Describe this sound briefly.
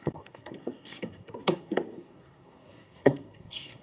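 Mallet striking wooden rails to drive the joints home into the posts of a pine table frame.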